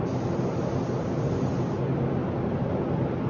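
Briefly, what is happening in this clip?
Paint booth ventilation fans running with a steady, loud hum.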